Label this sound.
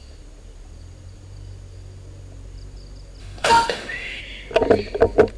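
air rifle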